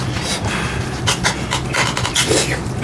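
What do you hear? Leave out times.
Eating sounds at a table.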